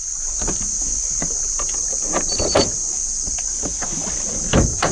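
Steady high-pitched insect chorus, with scattered light knocks and clicks and a few louder knocks near the end.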